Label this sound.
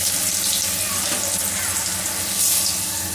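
frying food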